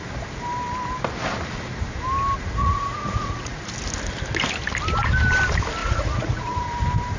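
A canoe being paddled: a wooden paddle working the water, with the water sounds of the strokes, a couple of sharp knocks, and a run of short, thin, wavering squeaks at much the same pitch repeating through the strokes.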